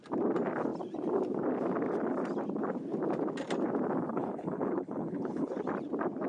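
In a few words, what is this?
wind and water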